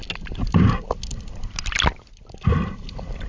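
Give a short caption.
Underwater water noise heard through a camera housing: gurgling and bursts of bubbles over a low rumble, with a few sharp knocks.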